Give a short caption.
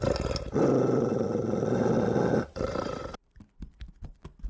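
Dog howling: three long, wavering howls with short gaps between them.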